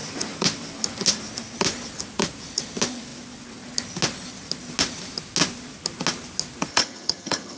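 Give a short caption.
Magic needle (punch needle) stabbing again and again through fabric stretched taut in a wooden embroidery hoop.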